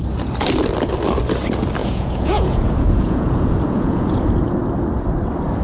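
Clicks and rattles of a clear plastic tackle box being handled and opened and a lure taken out, sharpest in the first two seconds. After that there is a steady low rumble.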